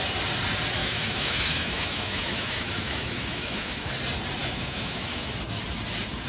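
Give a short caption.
Aerosol nonstick cooking spray hissing in a steady stream onto hot grill grates.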